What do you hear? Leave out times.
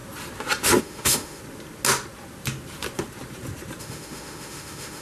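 Snap-off craft knife cutting a slot through a painted watercolour paper page: soft scraping cuts and paper handling.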